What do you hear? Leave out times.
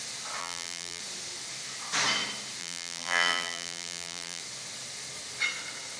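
Meat and vegetable stew simmering and sizzling in a frying pan over a gas burner, a steady hiss as it is left to cook. A few short louder sounds break in.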